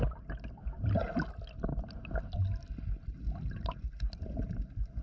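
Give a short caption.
Underwater water noise heard through a chest-mounted GoPro's waterproof housing as a snorkeler dives: muffled gurgling and rushing water with a low rumble and frequent sharp clicks.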